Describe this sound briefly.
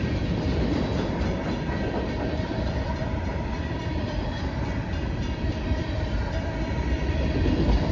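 Freight cars of a long CSX mixed freight train rolling past: a steady rumble of steel wheels on rail with clickety-clack from the rail joints, swelling louder a few times as the cars go by.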